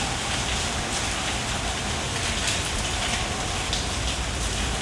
Berlin Bürknerstr., backyard window - falling leaves
wind, falling leaves, some inside voices, in the backyard at night.
Berlin, Germany